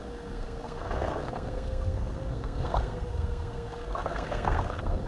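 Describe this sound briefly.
Electric fish-shocker giving off a steady, slightly wavering whine at one pitch.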